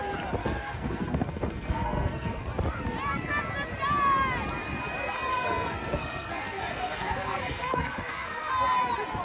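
Crowd of parade spectators talking and calling out, many voices overlapping at once.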